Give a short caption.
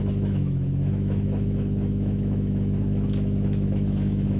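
Small tracked excavator's engine running steadily as the machine drives toward the listener, slowly growing louder.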